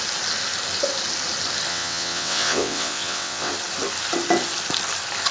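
Onion and capsicum sizzling in oil in a pan on low heat, with a wooden spatula scraping and knocking against the pan as they are stirred, the knocks coming from about halfway through.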